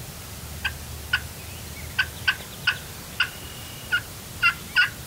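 Wild turkey clucking: a series of short, sharp single notes, spaced out at first, then coming quicker and growing louder near the end.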